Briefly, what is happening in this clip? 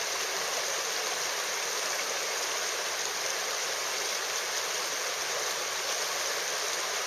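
Steady rush of river water running over rocky rapids.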